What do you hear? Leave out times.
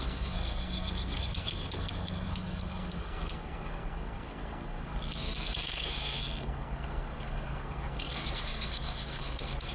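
Fly reel's click-pawl drag buzzing in a rapid run of clicks as a hooked trout pulls line off. The buzz comes in several separate runs.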